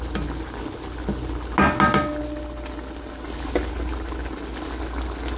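Chicken in thickened coconut-milk sauce simmering in a stainless steel wok, bubbling as a wooden spatula stirs it. Two sharp knocks come about two seconds in, close together, with a brief metallic ring.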